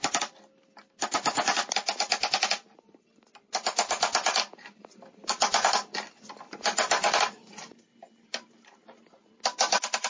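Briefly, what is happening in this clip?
Hammer knocking pine slats into the rails of a wooden bed guardrail, in quick runs of rapid, sharp knocks separated by short pauses.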